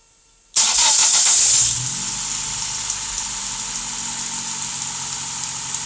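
Dodge Neon's four-cylinder engine cranked by the starter for about a second, then catching and settling into a steady idle, running on a Megasquirt standalone engine computer.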